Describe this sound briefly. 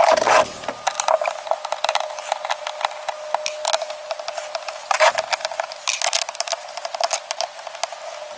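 A small screwdriver and gloved hands working on a plastic Thetford toilet cassette tank: a run of small clicks, taps and scrapes of metal and rubber on plastic.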